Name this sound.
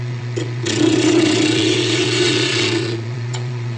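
wood lathe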